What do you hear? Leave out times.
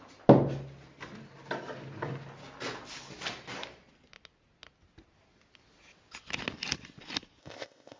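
A machine motor humming steadily.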